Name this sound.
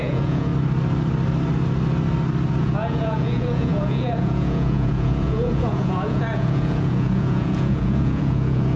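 diesel engine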